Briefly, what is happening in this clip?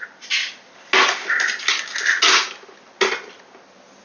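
A kitten pawing and biting at a plastic slicker grooming brush.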